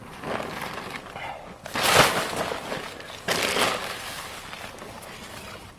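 Tent fabric rustling and crinkling in three bursts as the tent flap is handled, the loudest about one and a half seconds in, fading toward the end.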